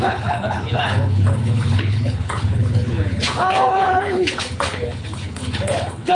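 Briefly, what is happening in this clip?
Table tennis ball knocking back and forth between rubber paddles and the table in a rally, a run of sharp clicks, over voices and a low steady hum.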